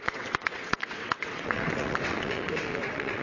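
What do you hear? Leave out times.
Plastic table tennis ball clicking off bats and table over steady chatter in a large hall.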